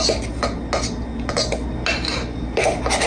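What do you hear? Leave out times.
Light clicks and scraping as a baking powder can is handled and its lid opened, a few separate small knocks spread through.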